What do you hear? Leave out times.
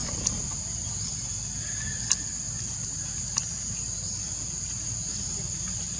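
Steady high-pitched insect drone from the surrounding forest.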